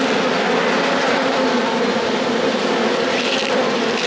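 Honeybees buzzing around an open hive, the massed wingbeats of many bees making one steady hum.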